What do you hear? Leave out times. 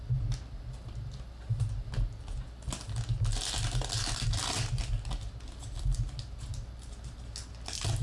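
Foil wrapper of a Panini Mosaic football card pack crinkling and tearing as it is opened by hand.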